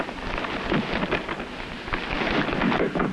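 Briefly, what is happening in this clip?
Branches cracking and rustling as a parachute snagged in a pine tree tears loose and the jumper hanging from it drops. It is a dense run of snaps and crackles.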